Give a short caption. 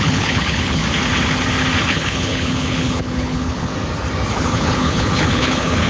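A John Deere S780 combine's diesel engine and threshing machinery running steadily as it harvests corn.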